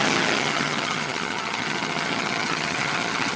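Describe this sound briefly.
Riding lawn mower's small engine, running on propane, revved up and dropped back several times as the throttle lever is moved. Its pitch rises briefly with each opening of the throttle and settles back toward a steady run in between, showing good throttle response on the propane conversion.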